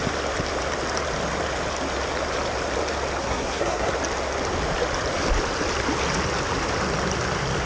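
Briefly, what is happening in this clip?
Shallow mountain river running over a cobble bed, a steady rush of water. A few dull low thumps close by break through it.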